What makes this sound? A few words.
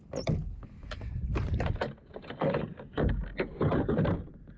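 kayak hull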